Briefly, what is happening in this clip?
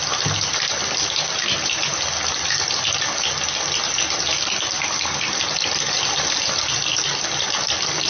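Gram-flour-coated fish slices deep-frying in hot oil in a wok, a steady bubbling sizzle.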